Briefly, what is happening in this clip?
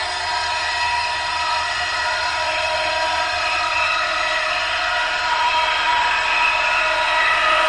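Ambient drone from an experimental cassette.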